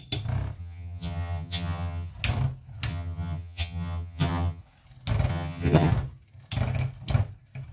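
Hades Kerbecs Metal Fight Beyblade and an opposing Beyblade spinning and battling in a plastic stadium. A low whirring rumble of the tops running on the plastic floor is broken by sharp clacks as they collide, roughly one or two a second, with a longer run of clashing about halfway through.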